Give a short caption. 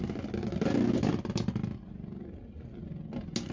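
Two Beyblade X spinning tops clattering in a plastic stadium: rapid clacks and knocks as they hit each other and the stadium wall.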